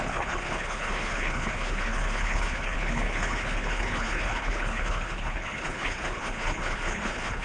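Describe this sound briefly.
A bus's engine running steadily with road noise, heard from inside the driver's cab while moving, with a constant deep drone underneath.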